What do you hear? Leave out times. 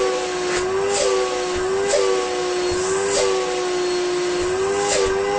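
Electrolux Slimline 185 vacuum cleaner running on its newly fitted replacement motor.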